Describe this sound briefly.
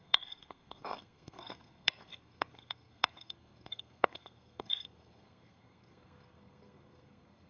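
Sharp clinks of a spoon knocking and scraping against a bowl as a herb paste is scooped out.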